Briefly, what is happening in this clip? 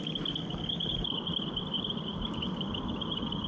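Insects chirring in a steady, high-pitched chorus, with the low whir of a baitcasting reel being wound in and a few faint clicks.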